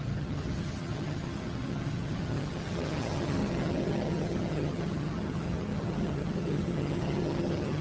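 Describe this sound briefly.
Road traffic.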